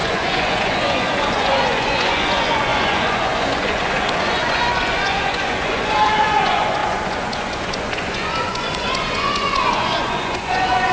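Indistinct voices talking in the background, with no words clear enough to make out.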